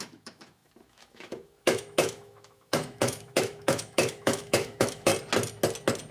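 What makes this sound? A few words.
ratchet wrench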